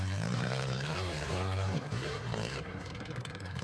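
Engine of a Suzuki Samurai-type small 4x4 revving hard under load as it climbs a steep rocky slope, its pitch rising and falling several times.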